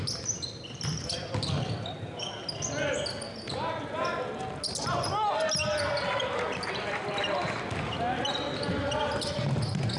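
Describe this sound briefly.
Basketball game sounds: a ball bouncing on a hardwood court under a steady mix of voices calling and shouting, with many short knocks and clicks.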